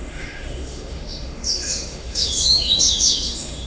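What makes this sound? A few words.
songbird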